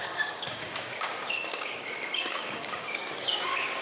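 Badminton rally on a wooden sports-hall floor: sharp racket strikes on the shuttlecock mixed with the short, high squeaks of players' shoes and their footfalls as they move about the court.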